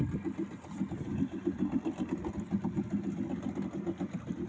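Small fishing boat's engine idling, with a fast, even chugging.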